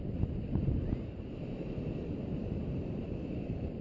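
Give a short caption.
Wind buffeting the microphone of a paraglider pilot's camera in flight: a steady low rumble.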